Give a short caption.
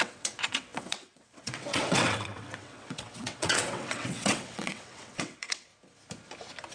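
Irregular sharp clicks, taps and knocks with a couple of short scraping stretches, from handling things at a metal storage cabinet and from the camera being moved close against its surfaces.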